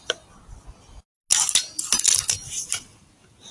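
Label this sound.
clicks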